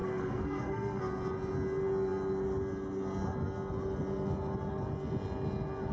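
Racing powerboat engines running flat out, a steady held note with several overtones over a constant rush.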